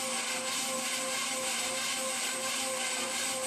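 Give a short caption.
JR Forza 450 radio-controlled helicopter flying and pirouetting: a steady high whine from its motor and rotor head, with a fast, even swishing pulse from the rotor blades.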